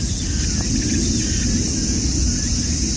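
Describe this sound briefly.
Steady high-pitched chorus of insects singing, over a low, constant background rumble.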